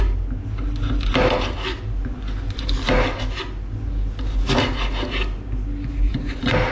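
Kitchen knife slicing a red sweet pepper on a wooden cutting board: short runs of cutting strokes, the blade scraping through and knocking on the board, coming about every two seconds, over a steady low hum.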